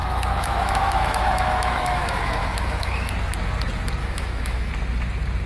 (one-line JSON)
{"title": "Ketagalan Boulevard - Speech", "date": "2014-03-30 18:45:00", "description": "Former national policy adviser, the site in protest, People cheering, Nearby streets are packed with all the people participating in the protest, The number of people participating in protests over Half a million\nBinaural recordings, Sony PCM D100 + Soundman OKM II", "latitude": "25.04", "longitude": "121.52", "altitude": "13", "timezone": "Asia/Taipei"}